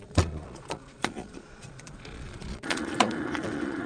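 A few sharp clicks and one dull thump from a latch and plastic fitting on a van's interior panel being handled. About three seconds in, this gives way to a steady low hum.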